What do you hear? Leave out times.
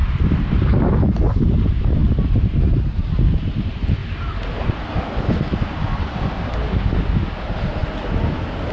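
Wind noise on the camera microphone, a gusty low rumble, over city street sound with road traffic.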